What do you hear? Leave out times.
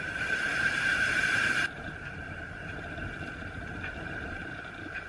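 IMOCA 60 racing monohull sailing fast in heavy weather: rushing water and wind noise under a steady high whine, with a few sharp knocks from the hull.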